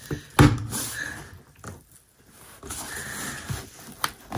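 A sharp knock about half a second in, then scraping, rustling and small clicks from a large stapled cardboard shipping box being pried open by hand.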